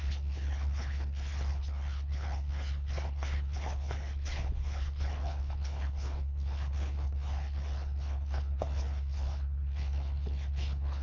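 A wheel brush scrubbing a wet, soapy steel wheel, in quick rubbing and scraping strokes several times a second, over a steady low hum.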